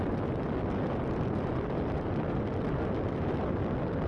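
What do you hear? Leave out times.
Steady rushing road and wind noise of a car travelling at highway speed, heard from inside the car, with no change in level throughout.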